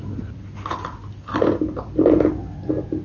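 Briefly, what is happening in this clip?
Close-up biting and chewing of crunchy coloured slate sticks.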